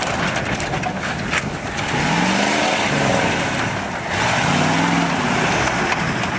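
A 1991 Ford F250's 7.3-litre diesel V8 revs up and drops back twice under load, over a loud rushing noise with scattered clicks and rattles.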